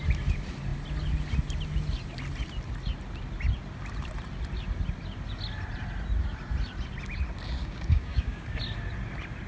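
Ducklings peeping in many short, high chirps, scattered throughout, over a low rumble.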